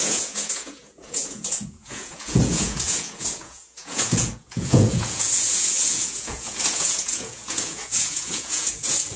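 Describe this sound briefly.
Pine wood shavings and their plastic bag rustling and crinkling as the shavings are scooped out and poured into a wooden brooder crate as bedding.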